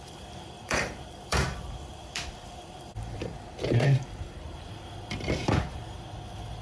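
A metal spoon knocking sharply against a stainless steel pan a few times as a stew is stirred, then a clank as a glass lid is set down on the pan near the end.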